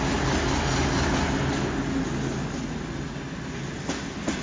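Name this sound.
passenger train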